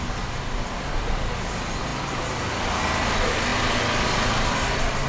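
Road traffic noise with a truck's engine running, a steady low hum, and a swell of road noise about three seconds in as a vehicle goes by.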